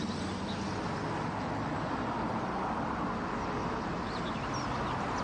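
A double-decker bus driving along a town street in traffic: a steady engine hum under continuous road and traffic noise.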